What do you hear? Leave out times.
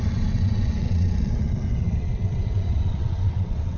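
Steady low rumble of a car's engine and tyres, heard from inside the cabin while driving slowly.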